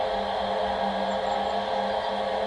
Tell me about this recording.
Inside a huge steel pipe, running on the canal, Ratibor strasse, Berlin, June 15th 2007. First recording of an hidden source of found sounds serie.